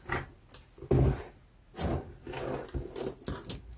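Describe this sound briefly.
Intermittent rustling, sliding and tapping of paper cards and a kraft-paper-wrapped cardboard box being handled.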